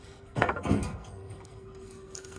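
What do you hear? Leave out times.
Scattered clicks, taps and knocks of wooden slats being handled as a wooden shipping crate is taken apart.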